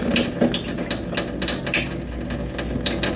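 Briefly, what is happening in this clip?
A thin stream of tap water runs onto a stainless-steel sink drainer in a steady trickle, with irregular sharp drip and splash ticks throughout.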